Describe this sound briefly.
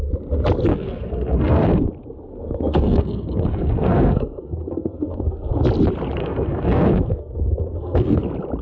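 Whitewater kayaking water sounds.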